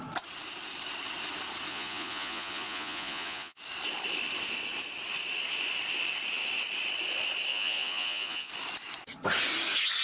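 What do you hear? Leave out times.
Pillar drill boring into a steel tool-post block held in a machine vice.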